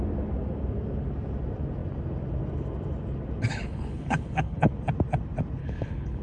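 Low, steady rumble of a distant HH-60 Pave Hawk (Black Hawk) helicopter flying away. About halfway through comes a quick run of sharp clicks and knocks from the phone being handled and swung.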